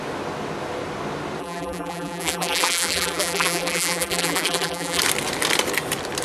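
Plastic gift bag crinkling as it is handled and opened, with dense irregular crackling that starts about two seconds in after a stretch of faint room tone.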